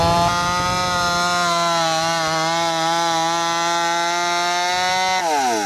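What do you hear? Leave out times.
A New West 568 two-stroke chainsaw ripping lengthwise through a log.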